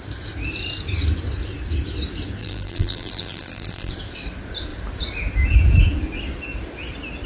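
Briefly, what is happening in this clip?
Several small songbirds singing together, with quick high chirping phrases overlapping and short rapid trills repeating now and then.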